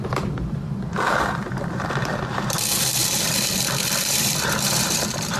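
Coffee bag crinkling as it is tipped. Then, from about two and a half seconds in, whole coffee beans pour into the clear hopper of an electric burr grinder in a steady rattling hiss.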